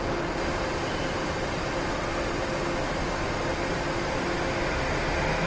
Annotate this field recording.
A recording of an almost empty Kaunas bus station platform in a late evening. Distant traffic and a nearby LED announcement board hum combines into a steady drone. Recorded with ZOOM H5.